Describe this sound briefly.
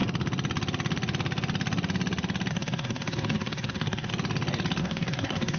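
Small petrol boat engine running steadily at cruising speed, with a fast, even putter, as the boat moves along.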